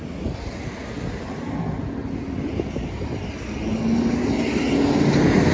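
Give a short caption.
City street traffic: engines of passing vehicles swelling and fading, one low drone dropping in pitch late on.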